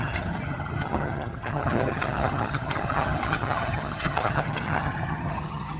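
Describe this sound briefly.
Water splashing from children swimming across a canal, many small irregular splashes, with wind rumbling on the microphone.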